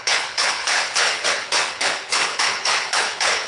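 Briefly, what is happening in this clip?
Body hammer striking a metal fender with a dolly held directly behind it, hammer-on-dolly work to flatten a high spot.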